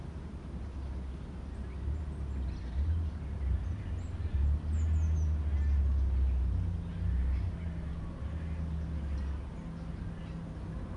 Im Weedengarten, Battenberg (Pfalz), Deutschland - Hotel Hofgut Battenberg. Morning sounds in the garden
Morning sounds recorded from the windowsill on the 2nd floor facing the garden and wood behind the building.
Landkreis Bad Dürkheim, Rheinland-Pfalz, Deutschland, 13 September 2021